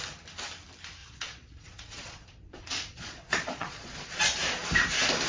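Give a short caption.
Polystyrene foam packing squeaking and rubbing against the cardboard box as it is pulled out, with rustling and light handling knocks.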